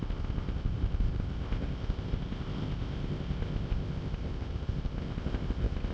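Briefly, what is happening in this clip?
Can-Am Spyder three-wheeled motorcycle riding at road speed: a steady engine drone mixed with wind rush.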